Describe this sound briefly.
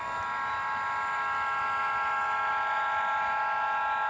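HO-scale TCS WowDiesel sound decoder playing a Nathan multi-chime air horn through a small sugar cube speaker.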